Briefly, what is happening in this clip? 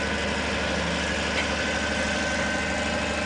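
The DEMAG BL 323 dragline's 12-cylinder Deutz diesel engine running.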